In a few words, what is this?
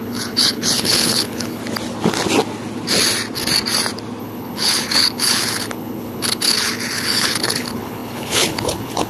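chalk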